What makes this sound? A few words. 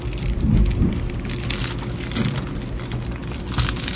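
plastic wrap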